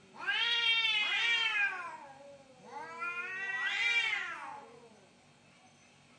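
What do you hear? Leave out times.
Two orange tabby cats yowling at each other in an angry standoff.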